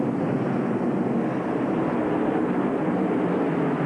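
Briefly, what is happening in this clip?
A full field of NASCAR Winston Cup stock cars running their pushrod V8 engines at full throttle after the green flag, a dense wall of engine sound.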